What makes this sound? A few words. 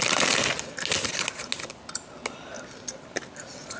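plastic wrapper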